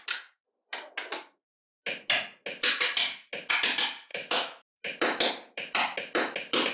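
Small magnet balls clicking as slabs of them are pressed and snapped onto a magnet-ball block: quick clusters of sharp clicks with short silences between, sparse at first and coming almost without pause from about two seconds in.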